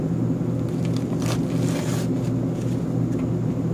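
A fork cutting through the crisp fried crust of a mashed-potato patty, a few faint crunches and scrapes about one to two seconds in, over a steady low hum.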